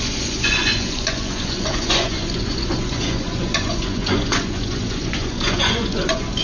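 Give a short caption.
Meat frying in oil in a pan: a steady sizzle over a low hum, broken by a few sharp clicks.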